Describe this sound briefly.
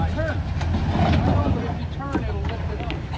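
Jeep Wrangler engine running at low crawling revs as it climbs a rock ledge, a steady low rumble.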